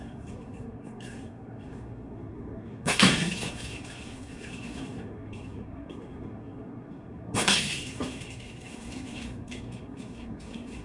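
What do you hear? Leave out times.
Shots from a slingshot improvised from small pliers and flat rubber bands.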